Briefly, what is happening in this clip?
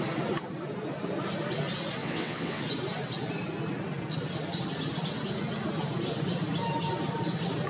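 Birds chirping: a steady run of short, high chirps, over a low steady background hum.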